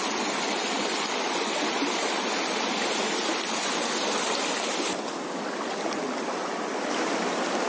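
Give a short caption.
Shallow rocky river rushing over stones.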